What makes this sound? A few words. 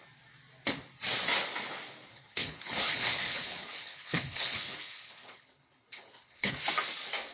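wall demolition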